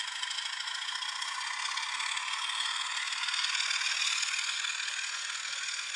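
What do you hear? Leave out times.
Model Class 24 diesel's DCC sound decoder playing its Sulzer engine thrashing under power through a small speaker, thin and without bass. Over it is the clatter of the model's wheels and parcels vans running on the track.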